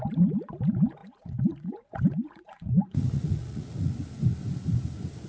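Underwater bubbling and gurgling: a quick run of low rising gurgles with short gaps between them. About two and a half seconds in it switches abruptly to a steady hiss with low, rhythmic pulses.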